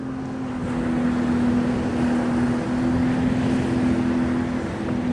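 A boat motor running steadily with a low, even hum that shifts slightly in pitch a few times, over a soft hiss of wind and moving water.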